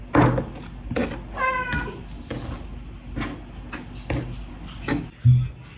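Knife chopping raw salmon on a plastic cutting board, a sharp knock about once a second. A cat meows once, briefly, about a second in, begging for the fish, and there is a low thump near the end.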